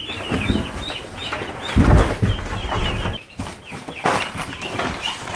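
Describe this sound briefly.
A crowd of Khaki Campbell ducklings peeping continuously, with rustling of bedding and plastic being handled and a couple of sharp knocks.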